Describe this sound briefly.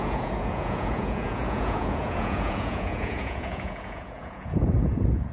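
A train on the main line sounds its horn in three short blasts.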